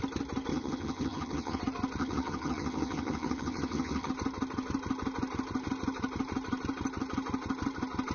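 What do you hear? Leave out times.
Petter diesel engine chugging at a fast, steady beat as it drives a wheat thresher by a belt.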